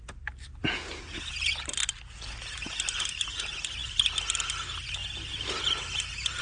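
Fishing reel being cranked, a continuous mechanical whir with fine clicking.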